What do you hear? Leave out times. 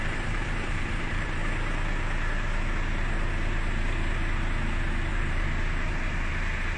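Volvo FH16 540's 16-litre straight-six diesel engine idling steadily, a deep even rumble.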